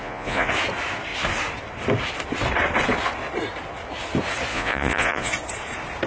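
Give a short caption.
Irregular knocks and thumps.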